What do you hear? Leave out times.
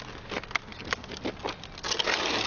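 Large wooden cable drum wound with heavy armoured cable rolled over tarmac: gritty crunching with irregular knocks and creaks from the wooden drum.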